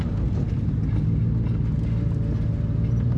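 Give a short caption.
Pickup truck driving slowly.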